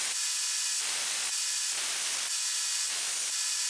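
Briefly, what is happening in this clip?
Belt grinder grinding the edge bevels of a steel dagger blade.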